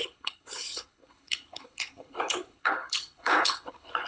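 Close-miked chewing: a run of short wet clicks and crackles from the mouth, with a sharp crunch about three and a half seconds in.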